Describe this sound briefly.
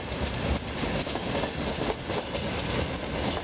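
Long freight train of flat wagons rolling past on the track below: a continuous, steady rumble and clatter of wheels on the rails.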